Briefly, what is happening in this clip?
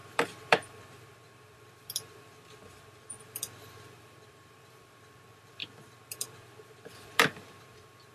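Sparse computer mouse clicks, about ten short separate clicks with two louder ones, over a faint steady hum.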